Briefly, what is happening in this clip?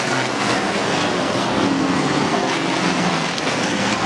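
A pack of Outlaw Sportsman stock cars racing around an oval track, many engines running together, loud and steady, with engine pitches drifting up and down as cars pass.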